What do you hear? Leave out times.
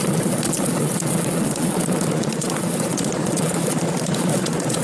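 Wood logs burning in a fireplace, crackling faintly.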